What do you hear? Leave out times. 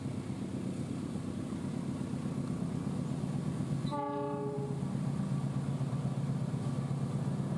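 KAI diesel locomotive hauling a container freight train passes close by, its engine running with a steady low drone.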